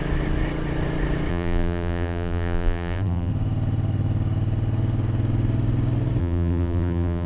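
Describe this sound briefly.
Royal Enfield Interceptor 650 parallel-twin engine running under way. The engine note is steady.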